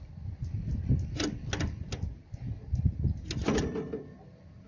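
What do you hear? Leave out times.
Clicks and knocks on a wire birdcage over a low handling rumble.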